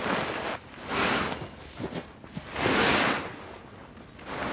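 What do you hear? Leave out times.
Heavy canvas garage cover rustling and swishing in a series of separate bursts as it is pulled and handled over the steel frame, the first the loudest, with footsteps in snow.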